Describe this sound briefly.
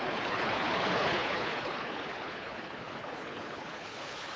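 Ocean surf.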